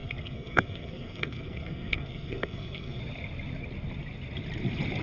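Underwater sound picked up by a camera in its housing while diving through a flooded cave: a steady faint hiss with a few sharp clicks, growing a little louder about five seconds in.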